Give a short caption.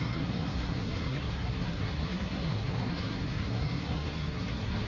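Harley-Davidson V-Rod with Vance & Hines exhaust and the motorcycles packed around it rumbling steadily as they crawl along at walking pace.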